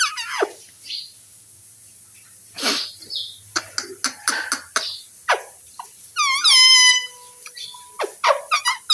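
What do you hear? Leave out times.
Indian ringneck parakeet vocalising: scattered soft clicks and short chirps.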